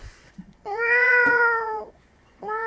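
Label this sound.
cat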